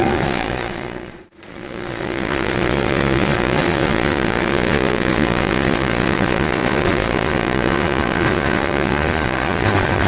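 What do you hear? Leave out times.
Manchester Metrolink tram running on the line, heard from inside the driver's cab.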